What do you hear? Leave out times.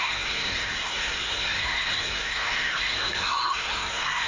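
Outdoor birdsong ambience.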